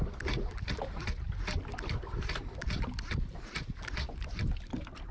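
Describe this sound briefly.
Water slapping irregularly against a boat's hull, with low wind rumble on the microphone.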